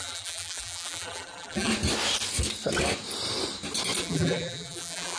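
St. Bernard puppy making several short vocal sounds, a handful of brief ones coming in its second half.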